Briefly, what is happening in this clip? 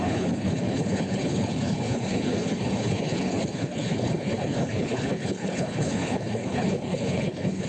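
Two trains running side by side at speed: a suburban EMU local and an Intercity Express, their wheels rumbling and clacking over rail joints, heard at close range from the EMU's open doorway.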